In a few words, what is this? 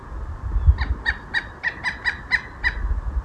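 bird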